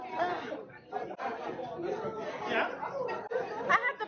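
Several people's voices talking over one another, with a loud voice near the end.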